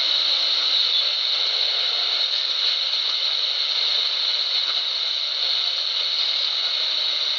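A portable radio, modified to receive up to 29 MHz on its SW2 band, hissing with steady static through its small speaker while tuned around the 27 MHz band, with no clear station coming through.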